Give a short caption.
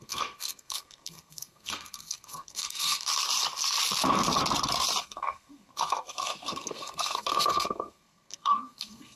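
Foil wrapper of a Kinder Surprise chocolate egg crinkling in irregular bursts as it is unwrapped, with small clicks and snaps of handling.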